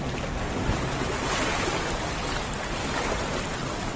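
Small sea waves washing and splashing in among shoreline rocks, a steady rush of water that swells a little about one and a half seconds in.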